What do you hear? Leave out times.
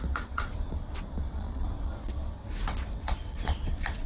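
A slotted spatula cutting down through baked crumble topping, its edge tapping against the ceramic baking dish.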